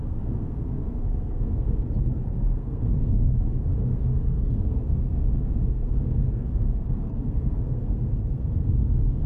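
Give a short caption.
Steady road and engine noise of a Hyundai i30 driving at road speed, heard from inside the cabin: a continuous low drone that swells slightly now and then.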